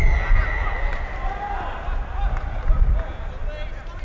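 Referee's whistle: one long, steady blast at the start, lasting nearly two seconds, stopping play, with players shouting under and after it.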